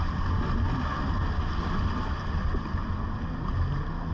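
Jet ski engines running steadily near the shore, with wind buffeting the microphone.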